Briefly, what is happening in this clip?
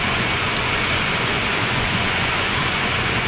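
Steady hiss of background room noise.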